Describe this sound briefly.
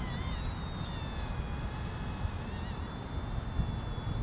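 Small electric RC helicopter's motor and rotor whining as it flies around.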